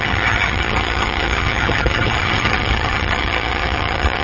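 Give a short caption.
Onboard sound of a racing kart's engine running at racing speed under a steady rush of noise, the revs rising and falling through the corners. A few sharp knocks come along the way.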